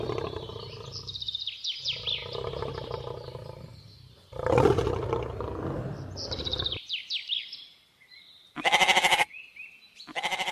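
Lion roaring twice, long and rough, with birds chirping over it. After a short pause come two short sheep bleats about a second and a half apart.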